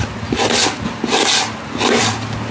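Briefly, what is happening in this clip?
Kitchen knife slicing through an onion and striking a wooden cutting board, about seven even chops.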